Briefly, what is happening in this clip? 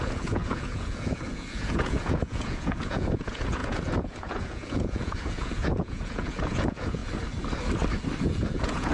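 Mountain bike descending a dirt trail at speed: steady rush of wind on the microphone over the rumble and clatter of tyres and bike on rough ground.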